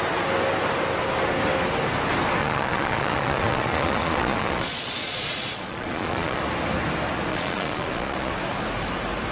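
A long road train of container trailers rolling past: a steady rumble of tyres and running gear, with two short bursts of air-brake hiss about four and a half and seven seconds in.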